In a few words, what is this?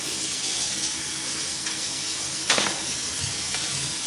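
cat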